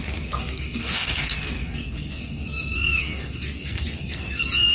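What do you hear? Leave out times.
Wet pandan leaves rustling in short bursts as they are brushed.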